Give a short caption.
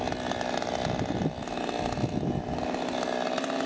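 Two-stroke chainsaw idling steadily at a constant pitch, not cutting.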